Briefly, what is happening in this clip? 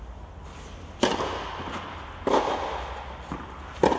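Tennis ball struck with rackets in a rally, starting with a serve.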